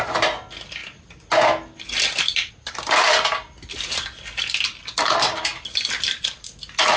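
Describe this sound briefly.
Small plastic toys dropped one after another into the bed of a wooden toy truck, clattering against the wood and against each other in a string of irregular knocks and rattles.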